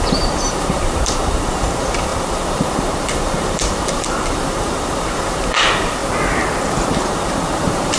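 Wood fire crackling: a few sharp separate pops, one much louder crack about five and a half seconds in, over faint steady outdoor ambience.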